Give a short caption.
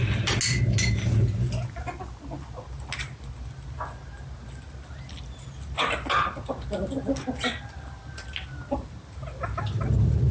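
Chickens clucking, amid scattered sharp clicks and knocks.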